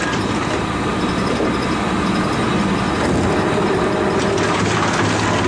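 Drum wood chipper running and chipping wood, a dense continuous noise with a steady high whine over it. It grows a little louder about three seconds in.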